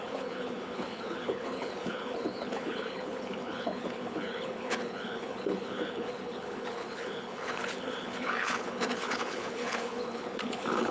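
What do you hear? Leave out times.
Honey bees buzzing steadily around an opened hive, a colony stirred up during a nuc-to-hive transfer. A few short knocks break in.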